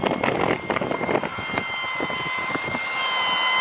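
Small brushed motor and propeller of a 1S foam FPV flying wing in flight: a steady high-pitched whine with even overtones, over a crackling hiss.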